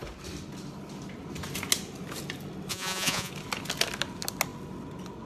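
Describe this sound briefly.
Plastic bags of frozen food rustling and crinkling as a freezer is rummaged through.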